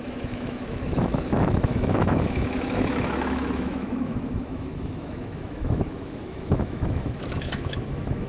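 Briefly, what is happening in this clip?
Street traffic noise heard from a moving e-bike.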